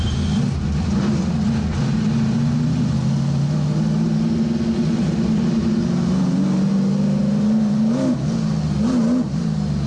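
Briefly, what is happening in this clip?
Late model race car's V8 engine running hard at racing speed, heard from the right front corner of the car.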